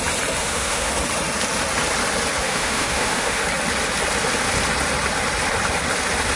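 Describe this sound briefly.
An artificial rock waterfall and fountain jets splash into a garden pond: a steady rush of falling water.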